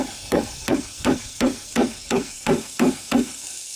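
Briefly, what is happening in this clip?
Claw hammer nailing wooden boards of a pigeon nest box.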